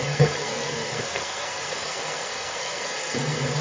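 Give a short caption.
FLSun V400 delta 3D printer at work: its fans give a steady hiss while the stepper motors whir in short bursts as the printhead moves.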